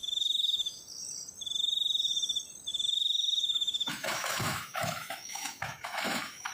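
High-pitched insect calls pulsing in short trills of under a second, repeating about every second and a half over a steady high chorus of insects. About four seconds in the calls give way to irregular rustling and crunching in dry leaf litter underfoot.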